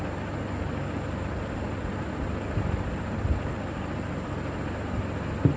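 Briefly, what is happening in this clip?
Steady low background rumble with a few brief knocks.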